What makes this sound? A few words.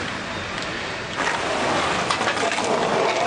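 skateboard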